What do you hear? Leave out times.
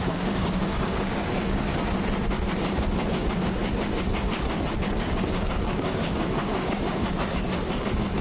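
BR Standard Class 2 steam locomotive 78022 working a train: steam hiss and the exhaust of the locomotive, with the train's wheels running along the rails.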